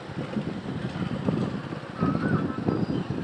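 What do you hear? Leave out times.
Motorcycle riding on a rough road: engine and road noise under heavy wind rush on the microphone.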